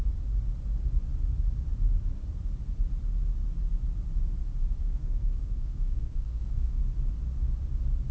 Hamm Westen, Germany - Morning Rush Hour...
… listening to the hum of the morning rush hour on the “Wilhelmstrasse” from inside the attic… I can hear people pulling up the blinds downstairs… I open the window…
…im dreieckigen Holzraum des Trockenbodens höre ich dem Brummen der “morning rush hour” auf der Wilhelmstrasse zu… irgendwo unter mir ziehen die Leute ihre Jalousien hoch… ich öffne eine der Dachluken…